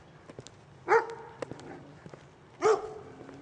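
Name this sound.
dog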